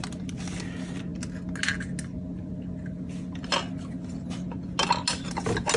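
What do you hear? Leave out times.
Small metal parts clicking and clinking as an Autolite 2100 carburetor is handled on a workbench and small brass parts are picked from a parts tray.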